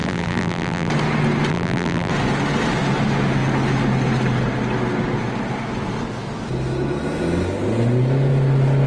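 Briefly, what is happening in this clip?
A 2018 Honda Civic hatchback's 1.5-litre turbocharged four-cylinder heard from inside the cabin under acceleration on the stock intake.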